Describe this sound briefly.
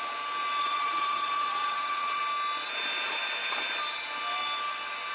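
SuperMax drum sander running, its spinning abrasive drum sanding down the face of a birch slab filled with crushed soapstone and CA glue as the conveyor carries it through.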